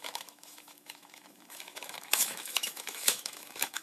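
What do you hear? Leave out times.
Cardboard and plastic packaging of a Yu-Gi-Oh structure deck being torn and pulled open by hand.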